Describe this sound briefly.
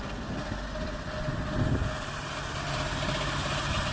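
Steady machinery running at a dissolved air flotation wastewater unit, its pumps humming over churning aerated water in the flotation tank.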